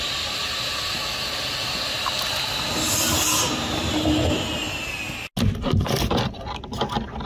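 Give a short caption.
Knife cutting onions on a plastic tray.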